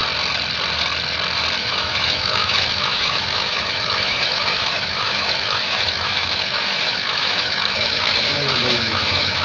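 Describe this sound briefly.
Hand-cranked forge blower being turned steadily: a continuous whirring of its gears with rapid fine clicking and rushing air, fanning a small charcoal fire that heats the clamped joint of two bandsaw blades.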